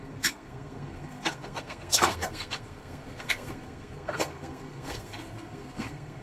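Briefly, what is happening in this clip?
Scattered small clicks and taps from a screwdriver and the plastic parts of an induction cooker's switch panel being handled, some in quick runs.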